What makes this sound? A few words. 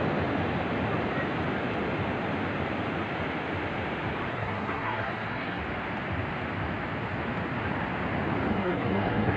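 ocean surf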